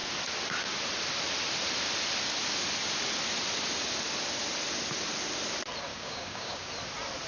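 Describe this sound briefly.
Steady outdoor hiss of breeze over rippling lake water.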